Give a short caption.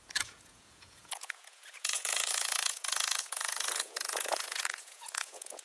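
Blade carving a wooden stick against a log: a few sharp knocks.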